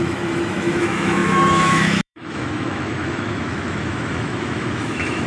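Road traffic of buses and motorcycles, engines running steadily and growing louder. About two seconds in, the sound cuts out for a moment, then the steady traffic noise resumes.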